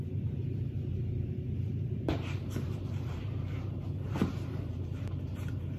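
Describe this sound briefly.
Steady low rumble of room noise, with a few brief clicks from handling clothing and gear.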